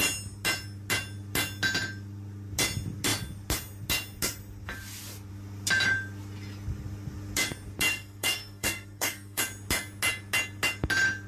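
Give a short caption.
Hand hammer forging a red-hot steel knife blade on an anvil.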